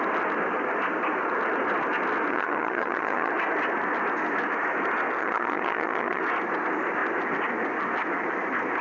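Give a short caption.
Portable AM radio on a weak 1140 AM signal, giving loud, steady static hiss. Faint steady tones come through beneath it.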